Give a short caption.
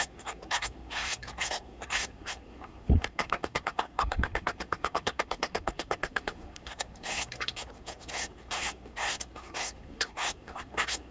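Green papaya being shredded by hand.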